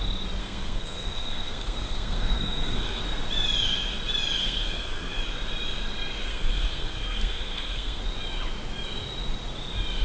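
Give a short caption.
Woodland ambience: insects trilling steadily at a high pitch.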